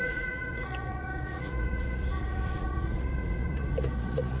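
Ambulance two-tone siren, switching back and forth between two notes about once a second, heard from inside a following car over its low engine and road rumble. A few short clicks near the end.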